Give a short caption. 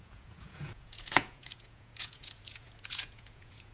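Kitchen knife chopping and mincing garlic on a plastic cutting board: single sharp knocks of the blade on the board, some rustling.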